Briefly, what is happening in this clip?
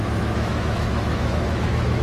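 Bugatti Veyron Grand Sport's quad-turbocharged W16 engine running with a steady low drone, gradually getting louder.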